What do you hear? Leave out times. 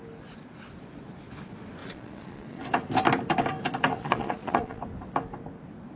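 Metal camper staircase clanking and rattling as it is handled.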